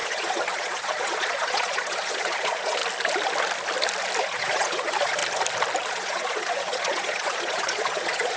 From the mountain lake called Akna Lich (alt: 3025m), a small stream is flowing.